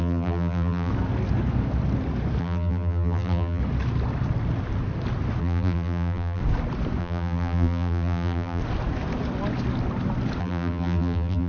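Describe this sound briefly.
Wind buffeting an action camera's microphone over open water, a steady low rumble, with water lapping and splashing around a kayak.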